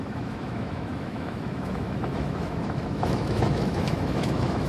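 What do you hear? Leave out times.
Subaru Loyale driving a gravel road, heard from inside the cabin: steady tyre, road and engine noise, with scattered sharp ticks and knocks of gravel against the car.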